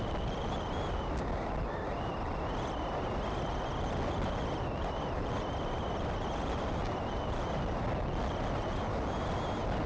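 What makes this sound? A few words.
wind noise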